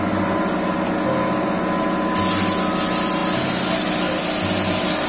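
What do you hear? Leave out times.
Compressed-air paint spray gun hissing as paint is sprayed onto a car bonnet. The hiss stops and restarts several times as the trigger is released.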